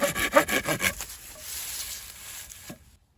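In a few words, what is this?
saw and hatchet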